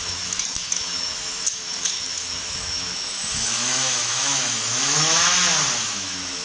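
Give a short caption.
Small electric motor and propeller of a homemade toy RC airplane running under power, with a high steady whine and a few light clicks.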